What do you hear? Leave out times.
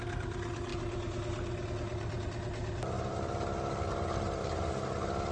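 Mariner two-stroke outboard motor running under way, pushing a small aluminium boat, with water rushing past the hull.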